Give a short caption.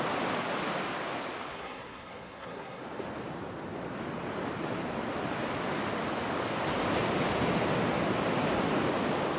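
Sea waves washing.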